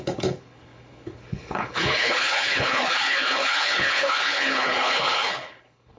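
Handheld immersion blender motor running for about three and a half seconds, starting about one and a half seconds in, its whine wavering in pitch as it blends egg, yogurt and flour, then switching off. A few quick knocks come just before it, near the start.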